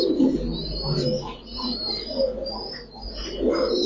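Domestic pigeons cooing in a loft, many birds at once, with frequent high chirps over the cooing.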